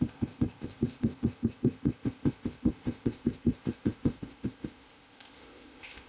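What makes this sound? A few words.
coloured pencil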